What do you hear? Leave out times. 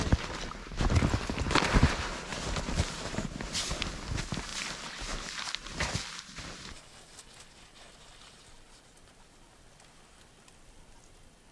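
Footsteps crunching in snow, with conifer branches rustling and scraping against clothing and pack as hikers push through fallen, snow-laden fir trees.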